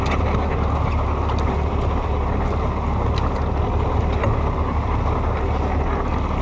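Steady wind noise on the microphone and choppy water against a small boat's hull, with a few faint clicks.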